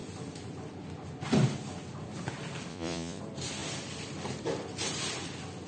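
Thin clear plastic sheet rustling and crinkling in irregular bursts as it is handled and smoothed out, with one dull thump a little under one and a half seconds in.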